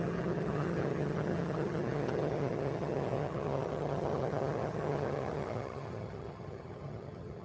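Ocean surf breaking and washing up the sand, with wind buffeting the microphone. The sound drops noticeably about five and a half seconds in.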